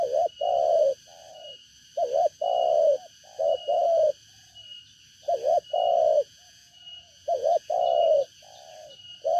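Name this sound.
dove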